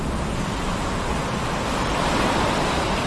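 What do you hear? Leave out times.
Sea surf washing over rocks.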